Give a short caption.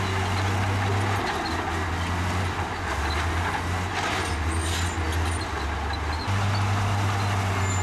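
Komatsu crawler bulldozer's diesel engine running under load while pushing rock and dirt. The low engine note dips and rises again several times.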